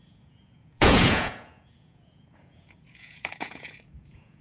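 A single loud gunshot about a second in, sharp at the start and dying away over about half a second. A few light clicks and rattles follow near the end.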